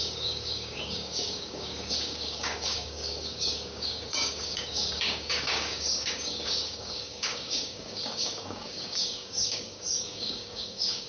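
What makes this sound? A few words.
tongs on wok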